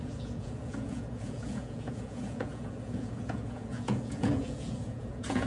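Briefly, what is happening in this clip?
Dishes being hand-washed in a stainless steel sink: scattered clinks and knocks of dishes and utensils, and sponge scrubbing on plastic, over a steady low hum.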